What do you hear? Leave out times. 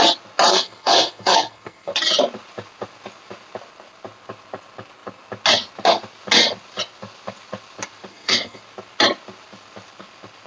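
Metal spatula clinking and scraping against a wok while stirring shallots frying in oil, in bursts of several sharp strokes with short pauses between. A faint sizzle of the frying oil lies underneath.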